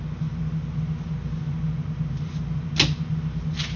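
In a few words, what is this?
card holder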